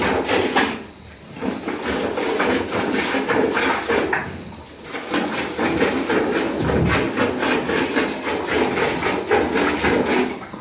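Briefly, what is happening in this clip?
Cow being milked by hand: streams of milk squirting into a plastic bucket already partly full of milk, in a steady rhythm of strokes, broken by short pauses a few times.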